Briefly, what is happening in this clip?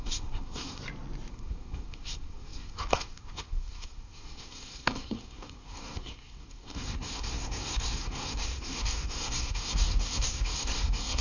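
Steel knife blade being sharpened on a wet whetstone: a few scattered knocks and scrapes.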